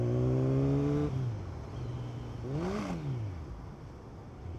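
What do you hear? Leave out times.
Kawasaki superbike's loud modified exhaust.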